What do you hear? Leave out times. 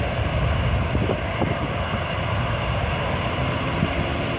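Distant jet airliner's engines rumbling as it lands on the runway, with wind buffeting the microphone and a few faint knocks.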